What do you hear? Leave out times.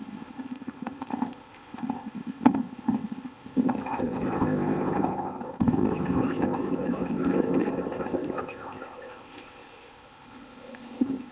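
Underwater bubbling and gurgling from a scuba diver's regulator.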